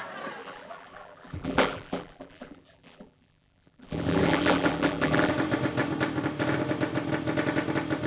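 A two-stroke bajaj auto-rickshaw engine starts running about three and a half seconds in, a fast, steady putter of even pulses. A single sharp knock comes about one and a half seconds in.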